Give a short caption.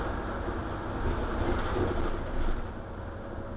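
Inside a Scania OmniCity single-deck bus under way: a steady low engine and road rumble, with a faint whine that comes and goes.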